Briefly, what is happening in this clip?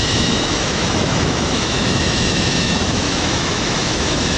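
Rider descending a long, fast zip line: steady rushing wind on the microphone, with a thin whine from the trolley's pulleys on the steel cable that slowly drops in pitch as the ride goes on.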